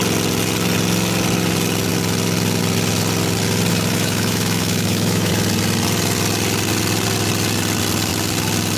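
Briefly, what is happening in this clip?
Drag-racing car's engine idling loudly and steadily.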